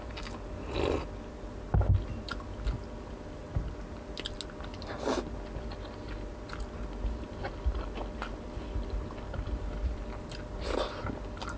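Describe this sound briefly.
Close-miked chewing and mouth sounds of a person eating rice and vegetables by hand, with many short, sharp clicks and smacks scattered throughout.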